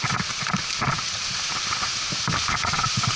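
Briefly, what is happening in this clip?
Irregular knocks, scrapes and rustles of a climber's rope and gear being handled on the freshly cut top of an oak trunk.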